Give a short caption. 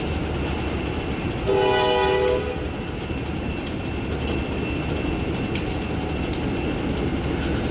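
Freight train with diesel locomotives running as open hopper cars roll past, wheels clicking over the rails.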